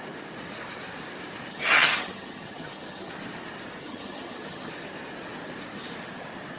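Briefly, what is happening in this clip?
Castle Arts Gold coloured pencil shading on paper in faint, quick back-and-forth strokes.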